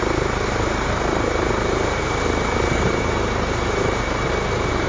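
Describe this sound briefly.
Eurocopter EC135 helicopter running on the pad, with the rotor turning and a high turbine whine.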